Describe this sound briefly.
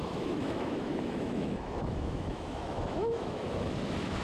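Ocean surf breaking and washing up over the sand, with wind buffeting the microphone.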